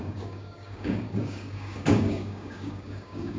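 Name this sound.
knocks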